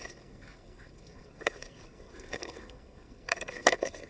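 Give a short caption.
Slate pencils clicking and clattering against one another and the steel basin as they are gathered and lifted out of the water in handfuls.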